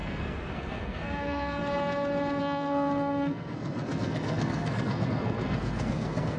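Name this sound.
train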